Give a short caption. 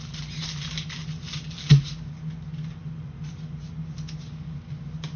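Trading cards handled with gloved hands: light clicks and a soft sliding rustle.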